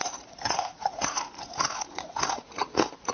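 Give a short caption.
Close-miked chewing of crispy deep-fried crab: shells and batter crunching and crackling between the teeth in rapid, continuous crunches.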